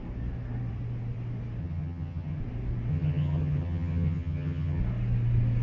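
Gondola cable car cabin travelling along its cable into the station, heard from inside the cabin: a steady low hum and rumble that slowly grows louder toward the end.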